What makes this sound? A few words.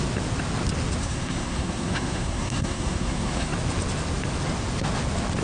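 computer clicks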